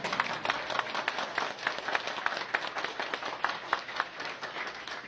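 Audience clapping: a run of applause from many hands, thinning out near the end.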